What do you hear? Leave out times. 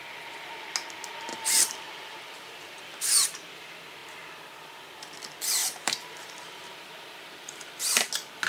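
Cordless drill driving wood screws through metal folding-leg brackets into a wooden table apron, in short runs whose motor whine rises and falls. About a dozen sharp clicks and knocks come between the runs.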